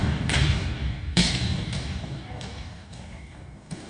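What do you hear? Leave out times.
A volleyball being hit back and forth in a large, echoing gym: a string of sharp smacks, each ringing on in the hall.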